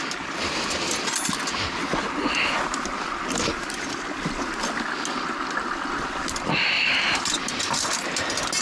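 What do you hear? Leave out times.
Dry sticks and brush rustling and crackling as a steel KP-250 body-grip beaver trap is handled and set among them, with light metal clinks from the trap.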